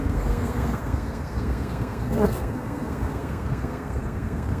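Honeybees buzzing at a hive entrance: a steady low hum of wings, with one brief louder buzz about halfway through.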